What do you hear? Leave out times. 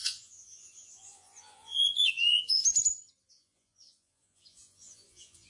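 Hill blue flycatcher (tledekan gunung) singing short phrases of sharp chirps and slurred whistles, with pauses between phrases. A few sharp clicks fall between the phrases.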